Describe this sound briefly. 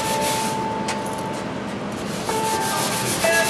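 Hand sanding of a steel cabinet's rusty painted top with a sanding block and 120-grit paper: scratchy back-and-forth strokes of abrasive on metal, in quick succession.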